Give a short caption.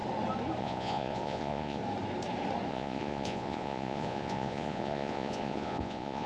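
Busy street ambience.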